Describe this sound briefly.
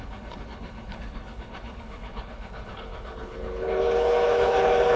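A train rolling with a steady rumble and clicking of wheels over rail joints.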